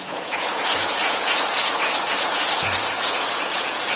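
Audience applauding: dense clapping that starts suddenly and goes on steadily.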